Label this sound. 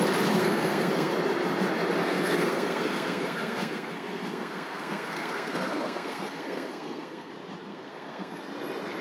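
steam train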